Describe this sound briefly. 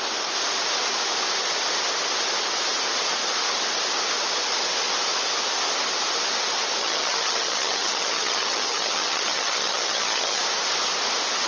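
A rocky forest stream rushing steadily over a small cascade.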